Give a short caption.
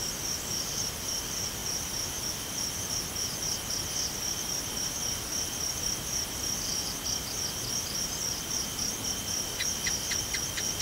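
Chorus of night insects chirping in steady, rapidly pulsing high trills.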